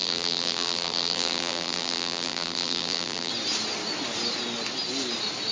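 A flock of small white birds flapping their wings as they fly out of an opened cage, over a steady high-pitched chirring in the background.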